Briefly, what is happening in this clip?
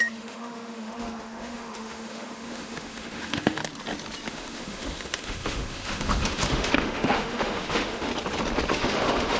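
Mountain bike rolling over a dirt trail, heard from the handlebars: tyre noise and the rattle of the bike.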